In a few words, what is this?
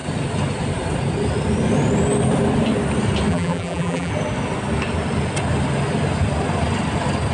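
vehicle engine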